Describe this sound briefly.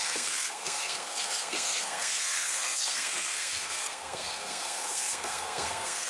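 Vacuum cleaner running with its hose nozzle sucking debris out of the slotted plastic cowl air-intake grille below a car's windscreen. The rushing hiss brightens and dulls several times as the nozzle works over the slots, with a faint thin whistle on top.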